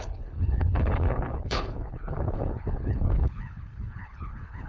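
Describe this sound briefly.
Rapid shotgun fire from several hunters in three volleys.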